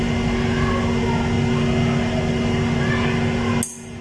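Steady machine hum, like a fan or household appliance running, with a low steady drone; it cuts off abruptly near the end, leaving a quieter room tone.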